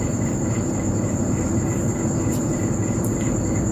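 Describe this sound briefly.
Crickets trilling in one steady, high, continuous tone over a low, even background hum.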